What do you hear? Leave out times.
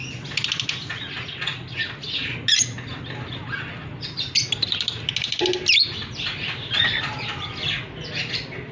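A flock of African lovebirds chirping and squawking: many short, sharp, high-pitched calls at irregular intervals, some loud, with wings flapping now and then. A low steady hum runs underneath.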